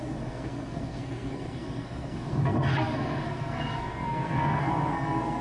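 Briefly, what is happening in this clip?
Film soundtrack playing from a Toshiba television.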